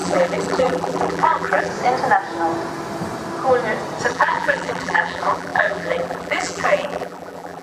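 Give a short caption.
High-speed electric trains in a station.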